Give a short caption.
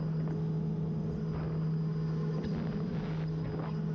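2018 Sea-Doo RXP-X 300 jet ski, its supercharged Rotax 1630 ACE three-cylinder engine breathing through a Riva Racing free-flow exhaust.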